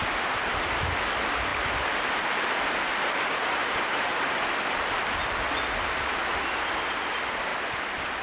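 Steady rush of flowing stream water, with a few faint high chirps about halfway through.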